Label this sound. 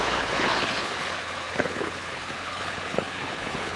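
wind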